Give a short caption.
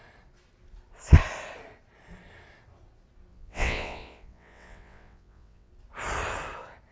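A woman breathing hard through a set of barbell squats.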